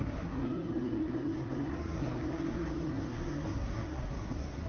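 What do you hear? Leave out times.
Motorcycle riding at highway speed: heavy wind rush on the microphone over the steady hum of a Honda sportbike's engine, whose pitch climbs slowly.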